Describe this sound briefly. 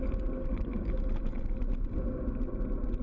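Wind and road noise on a handlebar-mounted camera during a fast bicycle descent.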